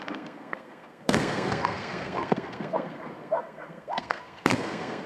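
Aerial firework shells bursting: a loud bang about a second in and another near the end, with smaller reports and crackling between them.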